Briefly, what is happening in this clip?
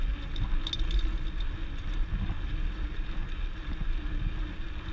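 Bicycle riding along a concrete sidewalk, heard from the rider's position: a steady low rumble of tyres and passing air, with scattered sharp clicks and rattles from the bike.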